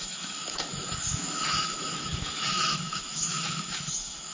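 Steady high-pitched insect chirring, with one sharp click about three-quarters of a second in.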